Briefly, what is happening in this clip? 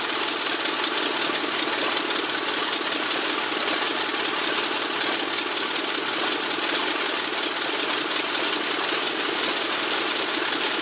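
Pratt & Whitney R-2800 radial piston engine of a Douglas A-26B Invader running steadily on a ground run, an even, unbroken engine note.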